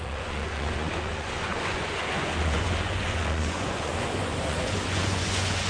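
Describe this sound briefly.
Wind buffeting the microphone in gusts over the steady rush of sea water and waves.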